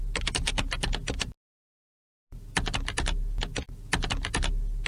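Computer keyboard typing: rapid key clicks in two runs, broken by a pause of about a second around two seconds in.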